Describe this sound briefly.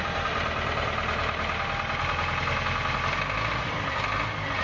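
1985 Caterpillar 910 wheel loader's 65-hp diesel engine running steadily while the loader is driven and its bucket raised and lowered.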